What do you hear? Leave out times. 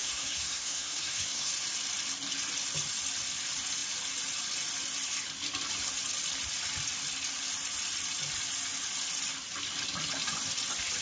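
Kitchen tap running steadily into the sink.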